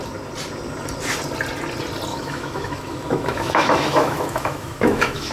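Wooden spatula stirring chunks of beef, tomato and freshly added water in a steel cooking pot, with faint sizzling of the hot liquid underneath. A few scrapes and knocks against the pot come about halfway through and again near the end.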